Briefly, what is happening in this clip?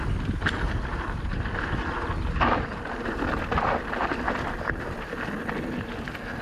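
Merida eOne-Sixty e-mountain bike descending a loose gravel and dirt trail: a steady rush of tyres rolling over grit and stones, with wind on the microphone and a few sharp knocks from the bike over bumps.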